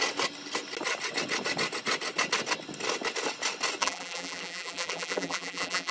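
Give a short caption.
Turning gouge cutting into a large, out-of-round log spinning on a wood lathe: a rough, continuous scraping full of rapid clicks as the tool strikes the uneven surface of the blank, with a few sudden short breaks.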